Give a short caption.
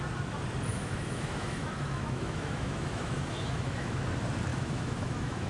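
Steady city street traffic noise, mostly low, with voices mixed in.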